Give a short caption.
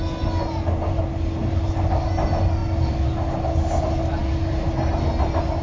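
Metro train, an Alstom-built Nanjing Metro Line 2 train, heard from inside the car while running at speed.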